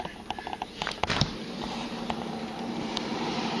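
A few light clicks and a knock as the freezer door is opened, then the steady hum of the running freezer with a low tone.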